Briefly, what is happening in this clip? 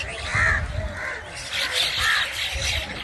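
A flock of mynas calling together: many short, harsh chattering calls overlapping without a break.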